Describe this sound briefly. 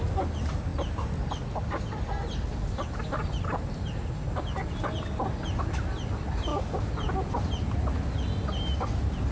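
A flock of chickens clucking as they forage.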